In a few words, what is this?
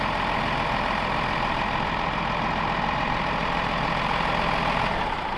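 tractor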